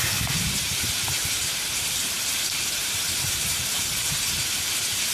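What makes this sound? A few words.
camping stove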